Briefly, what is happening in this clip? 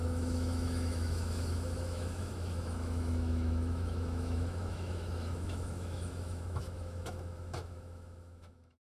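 Hyundai crawler excavator's diesel engine running steadily under load, with a higher hum that comes and goes as the machine works and scattered sharp clicks throughout.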